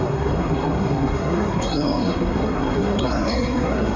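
Merseyrail Class 777 electric train running slowly into a station with a low, steady running noise. A bird gives two short high chirps, about two and three seconds in.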